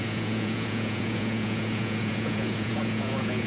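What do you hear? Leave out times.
Cabin noise of a private aircraft in flight: a steady engine and propeller drone with a constant low hum.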